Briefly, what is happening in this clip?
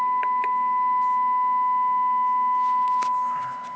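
Steady 1 kHz test tone from the test set's audio generator, injected as modulation into a Cobra 29 NW LTD CB radio while its transmit power is read.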